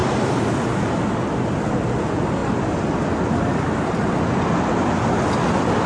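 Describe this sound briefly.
Steady city street traffic noise from cars and taxis driving past, heard through a camcorder's built-in microphone.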